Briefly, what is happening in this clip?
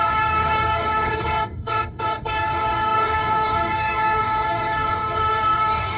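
A Volvo multi-axle coach's horn sounds in short toots over the engine and road noise in the driver's cab.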